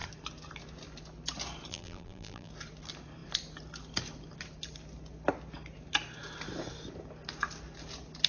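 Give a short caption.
Black mussel shells clicking and clacking as they are handled and pried open by hand, with wet sauce squelches and chewing.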